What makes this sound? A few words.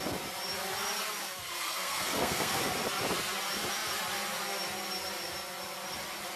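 drone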